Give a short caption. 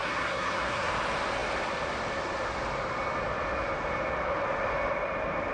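Boeing E-8C's four TF33 turbofan engines running at taxi power.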